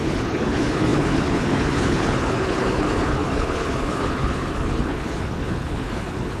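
Inland motor cargo ship passing, its diesel engine a low steady drone with a faint hum over it, mixed with wind buffeting the microphone.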